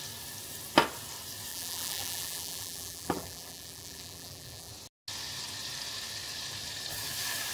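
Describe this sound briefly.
Butter and sliced new onions sizzling and frying in a small stainless steel saucepan, with a few sharp taps of a utensil against the pot.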